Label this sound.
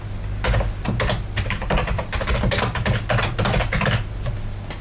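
keyboard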